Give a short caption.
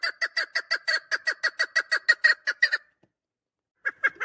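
Chukar partridge calling.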